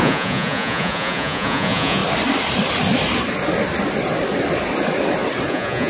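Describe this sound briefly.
Shallow rocky stream rushing over boulders.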